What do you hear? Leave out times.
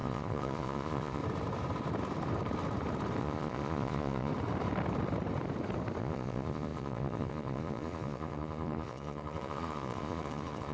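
Royal Enfield motorcycle engine running steadily while being ridden, mixed with road and wind noise.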